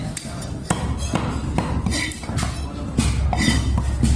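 Heavy cleaver chopping fish on a thick round wooden chopping block, in a steady run of sharp strikes about twice a second.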